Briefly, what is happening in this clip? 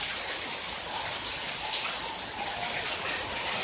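Steady rain falling on a garden, an even high hiss with scattered drop ticks.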